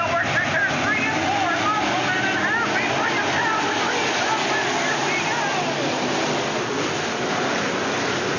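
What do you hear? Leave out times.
A pack of dirt-track modified race cars with V8 engines running together, loud and continuous, many engines revving and falling back in overlapping pitches.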